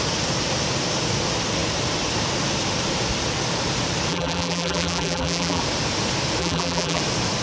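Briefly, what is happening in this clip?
Waterfall and stream water pouring over rocks into a pool: a steady, even rush of water.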